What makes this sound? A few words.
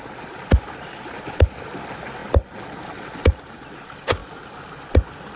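knocking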